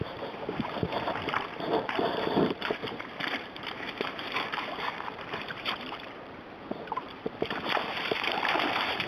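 Shallow river water splashing and sloshing in irregular bursts as a hooked salmon thrashes at the surface near the bank and an angler in waders steps into the shallows to land it.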